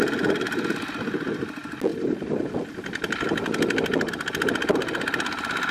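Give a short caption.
Kubota ZT155 single-cylinder diesel on a two-wheel walking tractor, chugging steadily under load as it hauls a loaded trailer through mud. It gets louder and softer in turns.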